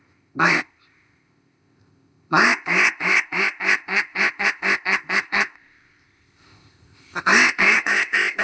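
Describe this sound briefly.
Duck call blown by a hunter.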